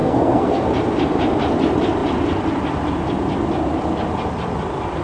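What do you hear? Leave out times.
A jet aircraft passing.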